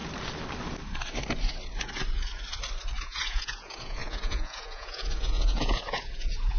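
Potting soil being handled around a chili seedling in its pot, with irregular scrapes and crunches over a low rumble that grows stronger in the second half.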